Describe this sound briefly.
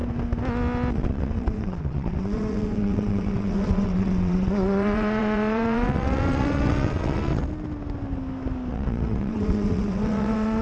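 Kawasaki ZXR inline-four racing motorcycle engine.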